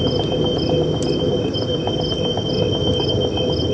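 Crickets chirping: short chirps pulsing about twice a second over a steady high trill, above a low, steady background noise.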